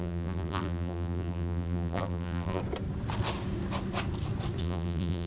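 Garlic cloves and coarse salt dropped into a stone mortar holding green chilies: a scatter of light, sharp clicks and taps, with a steady low hum underneath.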